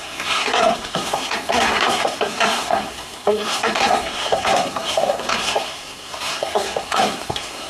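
A utensil stirring, scraping and knocking in a pan of homemade tocino cooking on the stove, with a steady sizzle underneath.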